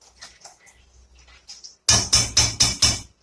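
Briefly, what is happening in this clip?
Kitchen utensils knocking: faint light clicks.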